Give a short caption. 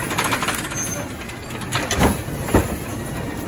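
McNeilus AutoReach automated side-loader garbage truck's diesel engine running as it drives up and stops.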